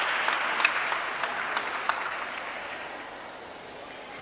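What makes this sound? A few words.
applause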